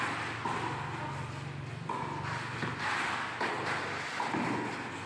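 Tennis rally: a string of sharp tennis-ball strikes and bounces about a second apart. Each pop carries a short ping and echoes in the large indoor hall, over a steady low hum.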